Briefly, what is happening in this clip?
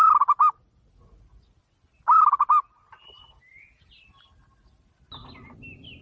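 Zebra dove (perkutut) cooing.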